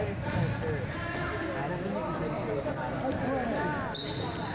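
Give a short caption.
Basketball being played on a hardwood gym floor: the ball bouncing, sneakers squeaking in short high chirps, and overlapping shouts from players and spectators in the echoing hall.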